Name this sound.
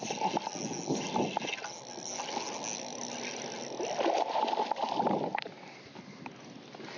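fish splashing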